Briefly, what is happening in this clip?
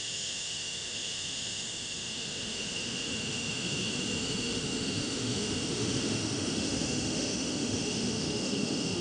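McDonnell Douglas F-15 Eagle's twin Pratt & Whitney F100 turbofans at taxi power: a steady high whine over a rumble as the jet taxis past.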